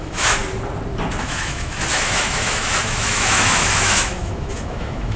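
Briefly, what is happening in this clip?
Hand wiping a wall.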